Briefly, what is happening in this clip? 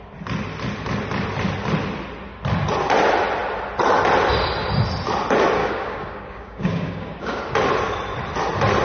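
Squash rally.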